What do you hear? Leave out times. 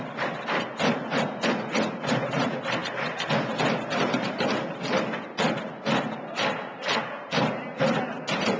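A group drumming together on white plastic containers with sticks, a quick steady beat of hollow strikes.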